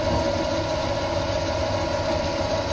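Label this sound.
lathe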